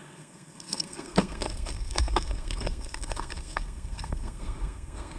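Close handling noise as a caught redfish is held and moved: a run of small clicks, taps and rubs over a low rumble. It starts about a second in and thins out near the end.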